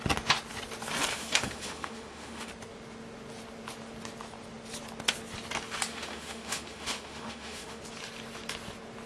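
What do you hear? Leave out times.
Steady low electrical-sounding hum under quiet room tone.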